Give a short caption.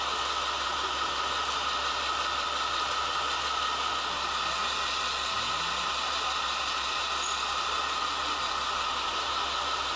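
Steady hum of a KiHa 47 diesel railcar's engine idling, even and unchanging throughout.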